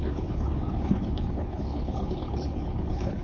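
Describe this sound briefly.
Steady low drone of a boat motor running.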